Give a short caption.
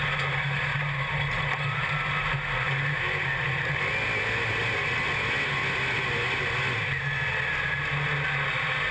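A Dirt Modified race car's V8 engine running hard at race speed, loud and steady, heard from inside the cockpit.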